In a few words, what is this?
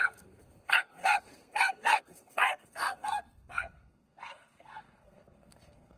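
dog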